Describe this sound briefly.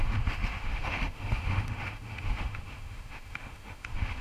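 Footsteps on a gravel path and camera handling, a string of irregular crunches and clicks, with a low wind rumble on the microphone.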